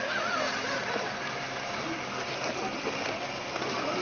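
Electric drive motor and gears of a radio-controlled scale Land Rover Defender crawler running as it crawls over rocks, with voices in the background.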